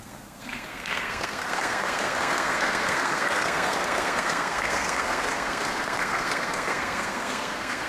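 Audience applauding. The clapping starts about half a second in, builds to a steady level, then slowly tapers off.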